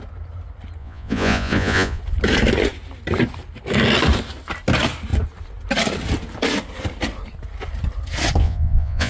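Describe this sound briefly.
Irregular knocks, thumps and scraping of hand building work.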